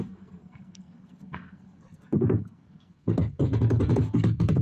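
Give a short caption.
White rubber mallet tapping ceramic wall tiles into the adhesive in runs of rapid blows. There are a few single knocks early on.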